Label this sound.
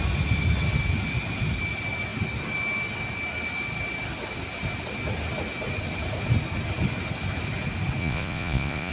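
crane engine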